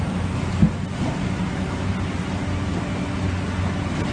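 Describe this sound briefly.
Hitachi EX-1200 excavator's diesel engine running steadily under load as it digs limestone.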